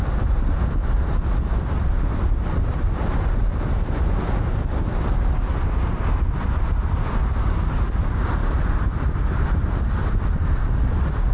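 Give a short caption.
Car driving: a loud, steady rumble of tyre and wind noise, heaviest in the low end, with wind buffeting the microphone.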